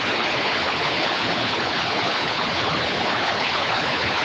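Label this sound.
rain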